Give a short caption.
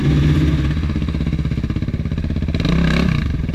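Kawasaki KX450F motocross bike's single-cylinder four-stroke engine being ridden hard on a dirt track, revs rising and falling through throttle and gear changes, with occasional knocks.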